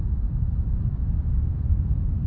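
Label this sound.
jackhammer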